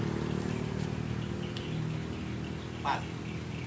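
A truck engine idling with a steady, even low hum.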